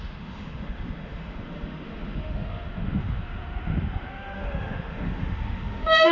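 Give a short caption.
Newag Impuls electric multiple unit (36WEa) pulling away and accelerating: its traction motors give a whine that climbs in pitch in steps over a running rumble.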